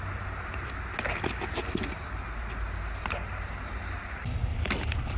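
Outdoor ball-field ambience with a low wind rumble, broken by several sharp smacks of a baseball at drill work. The loudest smack comes about four and a half seconds in.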